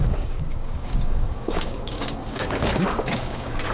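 Rustle of a handheld camera being carried, with footsteps and scattered knocks and clicks.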